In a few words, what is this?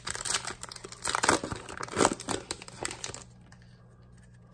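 foil wrapper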